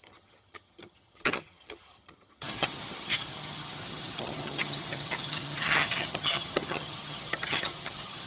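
A few clicks and knocks of handled metal parts, then, about two and a half seconds in, the 12-volt electric motor of a 3-point broadcast spreader switches on suddenly and runs with a steady hum, with clanks and clicks of the hardware over it.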